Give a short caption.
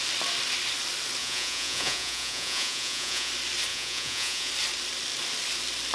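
Chopped bell peppers and onions sizzling in a cast-iron skillet as a splash of water cooks down.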